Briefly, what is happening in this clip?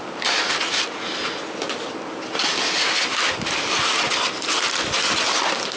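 Clear plastic wrap and a plastic bag crinkling and rustling as they are handled.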